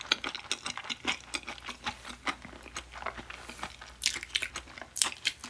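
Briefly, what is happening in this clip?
Close-miked chewing of raw butterfish sashimi sliced with its bones in: a steady run of small crunches and clicks as the soft bones are bitten through.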